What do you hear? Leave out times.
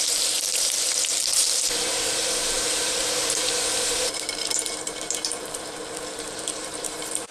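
Bacon frying in a pan: a steady sizzle.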